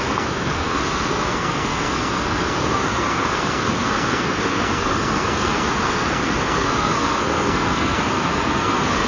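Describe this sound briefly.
Dassam Falls and the rapids below it in strong flow.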